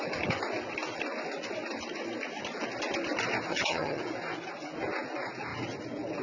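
A flock of pigeons in a loft: a steady murmur of cooing and rustling, with short clicks and flaps of wings as birds shift and flutter on their perches.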